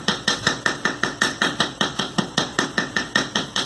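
Long wooden board used as a paddle lightly tapping a hollow, still-soft clay form in a quick, even rhythm of about five taps a second, compressing the clay to refine its rounded shape.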